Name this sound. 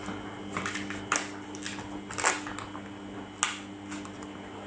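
cutlery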